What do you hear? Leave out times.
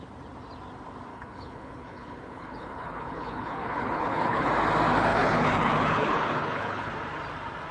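Road traffic at a city roadside.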